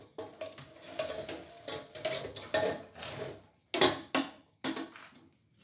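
Aluminium kettle of a popcorn machine tipped over to dump freshly popped corn, clattering and rattling against the metal frame, with three sharp metal knocks about four to five seconds in.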